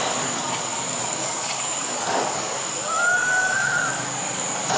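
Steady high-pitched drone of a forest insect chorus, with a single thin whistled note lasting about a second roughly halfway through and a few soft rustles.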